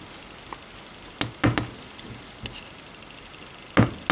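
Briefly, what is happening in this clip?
Small sharp clicks of metal tweezers and brass lock pins against a lock cylinder and pin tray as the cylinder is taken apart: a few light clicks.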